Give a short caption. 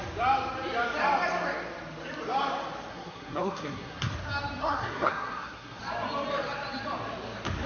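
Indistinct voices of players and spectators echoing in a gym, over a basketball being dribbled on the court floor.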